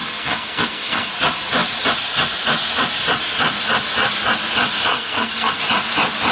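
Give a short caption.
LMS Stanier Black Five 4-6-0 steam locomotive 45305 working hard with a passenger train, its exhaust beats coming evenly and quickening as it draws near, growing louder.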